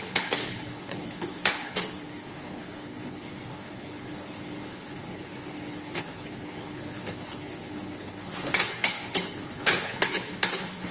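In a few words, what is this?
sewing machine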